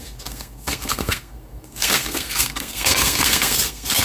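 Paper bills and clear plastic binder pockets rustling and crinkling as cash is handled in a cash-envelope binder. The rustles are sparse at first and get busier about halfway through.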